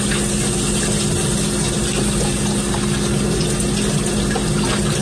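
Crab cakes frying in hot oil in a pan: a steady sizzle with small crackles, over a steady low hum.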